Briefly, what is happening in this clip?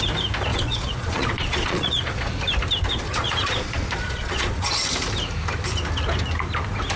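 Quail and a baby chick in a wire-mesh cage: many short, high chirps go on throughout, with a few sharp clicks among them.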